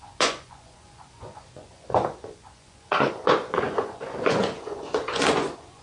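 A series of irregular knocks and clatters in a small room, a single one about half a second in, then coming thicker over the second half.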